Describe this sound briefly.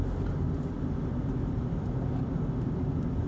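Automatic Toyota Yaris heard from inside the cabin while driving: a steady low engine hum with tyre and road noise.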